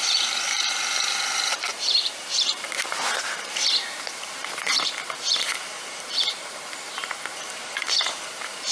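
Baby beaver kit whining: one long high-pitched cry in the first two seconds, then a run of short high squeaky calls about every half second, with scattered sharp clicks.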